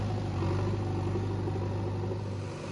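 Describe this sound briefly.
JCB 3DX backhoe loader's diesel engine running steadily at work.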